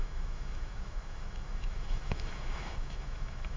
Vermont St, Oakland, CA, USA - Basement Frog Harmonica
Used a Tascam DR40 and played a harmonica as I imagine a frog would
10 October 2018, 14:24